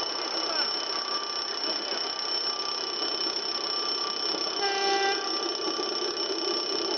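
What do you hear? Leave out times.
ChS4T electric locomotive and passenger train passing. First heard approaching.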